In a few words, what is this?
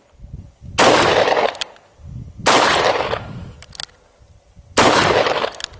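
revolver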